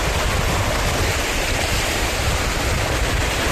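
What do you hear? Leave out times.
Small waves breaking and washing up a shallow sandy shore, a steady surf hiss, with wind buffeting the microphone. A few sharp clicks come late on.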